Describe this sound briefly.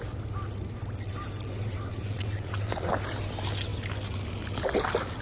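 A hooked trout splashing and thrashing at the water's surface as it is brought in to the landing net.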